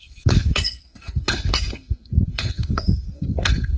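About seven sharp clinks of hard objects striking, mostly in pairs about a quarter second apart, some leaving a brief high metallic ring.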